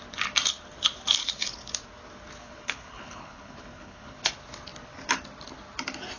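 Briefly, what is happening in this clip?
Balut eggshell being cracked and picked off by fingers: irregular small sharp cracks and clicks, some in quick clusters.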